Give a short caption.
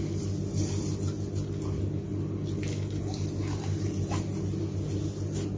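Thick blue slime pulled and torn out of a plastic tub by hand, giving soft sticky squishes and scattered faint crackling clicks, over a steady low hum.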